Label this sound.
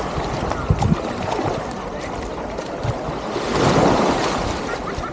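waves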